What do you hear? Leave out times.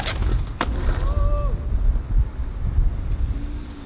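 Skateboard on concrete paving.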